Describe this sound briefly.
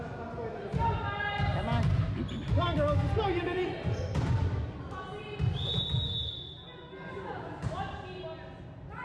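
Indoor volleyball play in a large gym: the ball being struck and hitting the hardwood floor, with players and spectators calling out.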